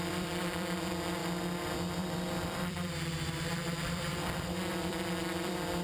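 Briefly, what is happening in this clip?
Multirotor drone's electric motors and propellers whining steadily close to the microphone, the pitch wavering slightly.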